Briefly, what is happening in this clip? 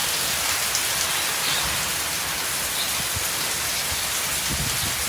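Steady rain falling on corrugated metal roofs and wet concrete.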